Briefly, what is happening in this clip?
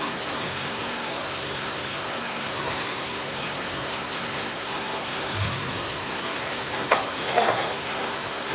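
Steady rushing noise like running water.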